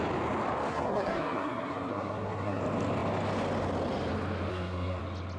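Engine running steadily: a constant low hum under a broad rushing noise, the sound of a motor vehicle moving.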